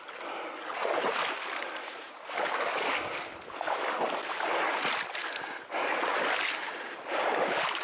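Footsteps wading through a marsh, with water sloshing and wet grass swishing at each stride, about one step a second.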